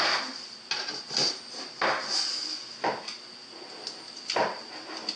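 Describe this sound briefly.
Wooden base board and small hardware being handled on a wooden desk: a string of separate knocks and clatters as the board is tipped up and a screwdriver, screws and a 3D-printed plastic foot are picked up and fitted.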